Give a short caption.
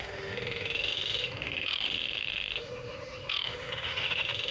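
Baillon's crake (cuốc lùn) calling.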